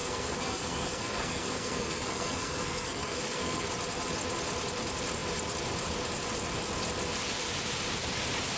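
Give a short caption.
John Deere combine harvesting corn, heard from its corn head: steady machine noise with a held hum.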